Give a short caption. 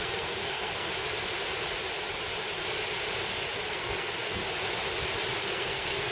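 Steady wash of surf from waves breaking along an ocean beach: an even, continuous hiss with no separate crashes standing out.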